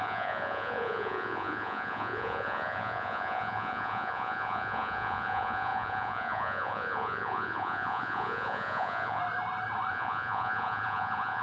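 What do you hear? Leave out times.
Emergency vehicle sirens sounding together.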